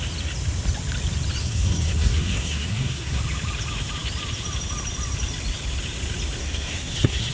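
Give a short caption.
Open-air ambience.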